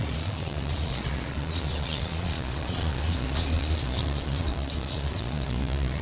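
Steady background ambience: a constant low hum with faint, scattered high chirping.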